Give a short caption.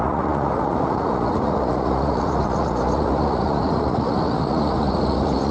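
GWR Intercity Express Train (Class 800-series bi-mode) approaching on diesel power, with a steady low rumble of engines and wheels on rail growing slowly louder. Small birds chirp a few times over it.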